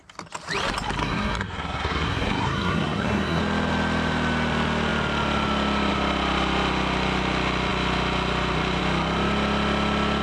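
Portable inverter generator's petrol engine pull-started without choke: it catches about half a second in, revs up over the next couple of seconds, then runs steadily at full speed with its economy mode switched off.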